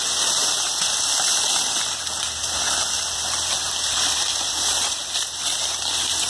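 Dry sugarcane leaves and stalks rustling and crackling steadily as someone pushes through a dense cane stand, with many small snaps and crackles throughout.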